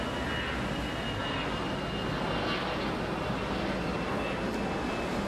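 Steady airport drop-off ambience: a continuous rumble of traffic and engines, with a faint steady high whine running through it.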